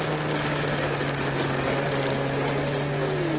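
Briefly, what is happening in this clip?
Triumph racing motorcycle's engine running at steady high revs, with wind rushing over the microphone at speed.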